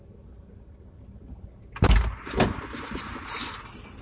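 A faint steady hum inside a car's cabin, then about two seconds in a loud burst of clatter as someone gets back into the car: a sharp knock, rustling, and keys jangling.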